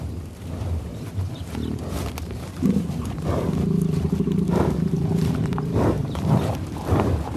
Tall Grass Prairie - Buffalos in the tall-grass prairie in Oklahoma, growling, grunting, sniffing and eating some food
At the end of the day, the buffalos came to eat some food the worker of the park gave to them with his truck. The bisons came really close to us.
Pawhuska, OK, USA, 10 May